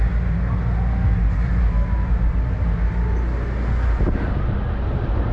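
Steady low rumble and hum of a Ferris wheel ride heard from inside its enclosed gondola, with faint fairground sounds beneath and a single light click about four seconds in.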